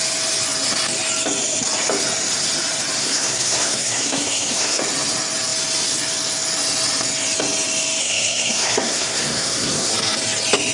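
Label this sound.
plasma cutter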